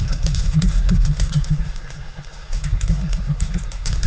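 Typing on a computer keyboard: a run of light, irregular key clicks over a low steady hum.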